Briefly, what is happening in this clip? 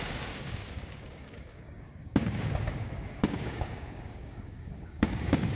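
Aerial fireworks shells bursting overhead: about six sharp bangs.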